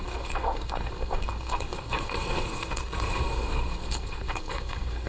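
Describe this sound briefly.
Close-miked chewing of raw salmon sashimi: wet mouth sounds with many small clicks and smacks, going on steadily.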